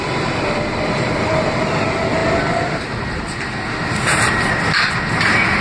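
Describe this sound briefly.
Running noise heard inside a moving Kawasaki R188 subway car, mixed with the chatter of passengers.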